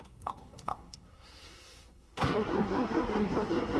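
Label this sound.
car starter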